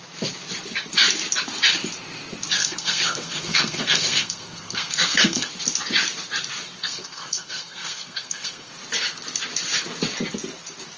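Small dogs play-wrestling: panting and scuffling, with many irregular short clicks and scrapes.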